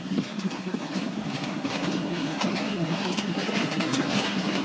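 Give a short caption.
Narrow-gauge diesel locomotive on two-foot track: a fast, even engine beat.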